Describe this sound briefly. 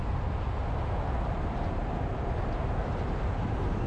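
Car driving along a road at speed: a steady, unbroken rumble of road and wind noise.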